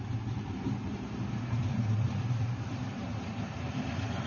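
A Fox-body Mustang's 349 small-block Ford V8 with a solid-roller cam, idling steadily through Dynomax Super Turbo mufflers on a 3-inch catted X-pipe.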